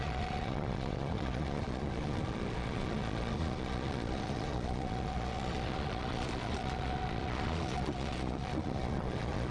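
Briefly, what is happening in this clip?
Go-kart engine heard from onboard as the kart laps the track, over a heavy steady rumble.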